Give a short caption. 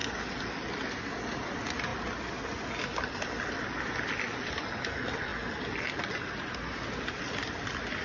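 Electric model train running on its track.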